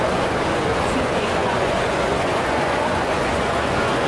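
Steady background noise of a crowded livestock show arena: a constant even rush with faint, indistinct crowd voices underneath.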